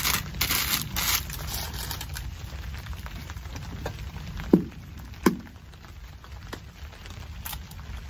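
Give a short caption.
Steady rain on a tarp, with stretches of crackling and rustling.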